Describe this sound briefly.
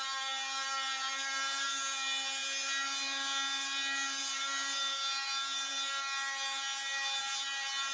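Handheld power tool running at a steady, even whine while sanding down the damaged aluminium skeg of an outboard motor's lower unit, with the rasp of abrasive on metal.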